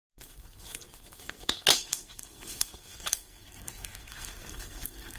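Cooked king crab shell crackling and snapping as it is pulled apart by hand: a run of sharp cracks, the loudest about two seconds in.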